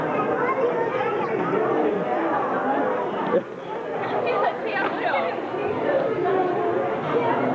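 Indistinct chatter of many voices in a busy restaurant dining room, with a single short knock about three seconds in.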